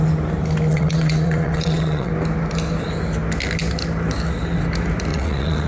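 Aerosol spray-paint can clicking and hissing in short sprays as warning letters are painted on asphalt, over a steady engine idle.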